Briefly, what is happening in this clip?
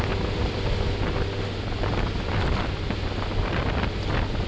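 Heavy wind noise buffeting a motorcycle-mounted microphone at road speed, with the motorcycle's engine humming steadily underneath.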